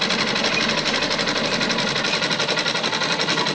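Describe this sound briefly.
Straight-stitch sewing machine running a seam through cotton fabric, the needle going in a fast, even clatter.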